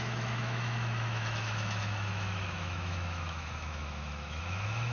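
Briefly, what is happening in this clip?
Heavy diesel engine of an earthmoving machine running under changing load.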